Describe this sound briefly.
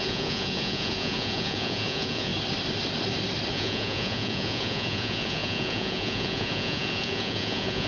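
Freight train rolling along the track, heard from aboard a car: a steady, loud noise of wheels on rails, with faint high squealing tones that come and go.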